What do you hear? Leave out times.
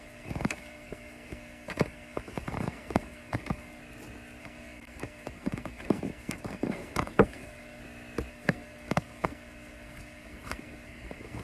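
Steady electrical hum under irregular small clicks and soft knocks, scattered through.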